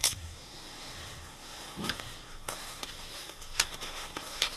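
Self-adjusting wire strippers clamping and snapping on a cable: two sharp clicks right at the start, a quarter second apart, then scattered lighter clicks and handling noise as the stripped wire is worked.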